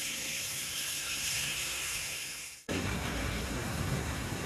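Corded DeWalt angle grinder grinding through a worn blower-shaft bearing to cut it off, a harsh metal-grinding hiss with a wavering whine. It stops abruptly about three seconds in, and a steady lower rumble of running machinery follows.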